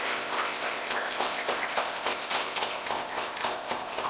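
Steady applause, many hands clapping together from children and adults.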